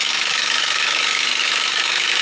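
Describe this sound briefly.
Modified pulling garden tractor engine running hard under load as it pulls the sled down the track, loud and steady.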